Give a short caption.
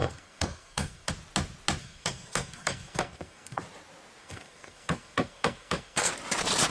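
Hammer driving nails into wooden planks.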